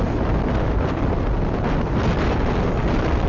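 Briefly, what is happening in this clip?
Loud, steady rush of wind on the microphone of a motorcycle riding at speed, with road and engine noise underneath.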